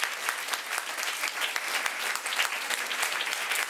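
Audience and cast applauding: many hands clapping steadily.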